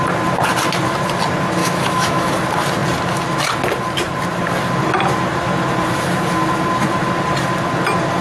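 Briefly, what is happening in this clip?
Hands handling packaging and small engine parts on a workbench: a few scattered light clicks and taps.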